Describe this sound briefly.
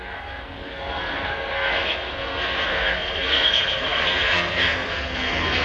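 Airbus A340-600's four Rolls-Royce Trent 500 turbofans running at taxi power as the airliner taxis and turns onto the runway.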